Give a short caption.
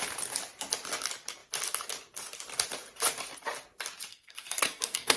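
Plastic packaging being pulled and torn open by hand: rapid, irregular crinkling and crackling clicks, with a couple of short pauses.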